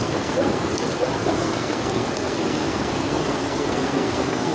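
Steady rush of flowing water from a rocky stream.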